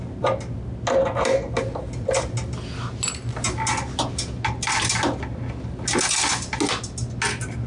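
A half-inch wrench working the refrigerator's main water line fitting loose: a run of irregular metallic clicks, taps and clinks as the fitting is turned and the line pulled free.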